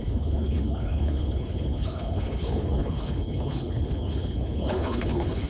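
Outdoor ambience: a steady low rumble with faint, short bird chirps repeating about twice a second, and a few light clicks near the end.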